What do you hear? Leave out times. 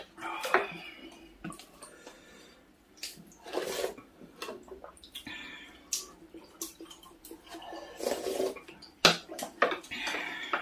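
Spoons and chopsticks clicking and clinking against bowls and dishes, again and again, with wet eating sounds between the clinks.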